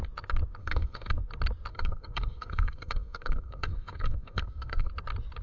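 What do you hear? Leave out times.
Footsteps of a trail runner climbing a mountain trail, a steady even rhythm of scuffs and knocks, each stride also jostling the microphone with a low thud.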